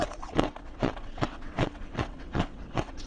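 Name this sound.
chewing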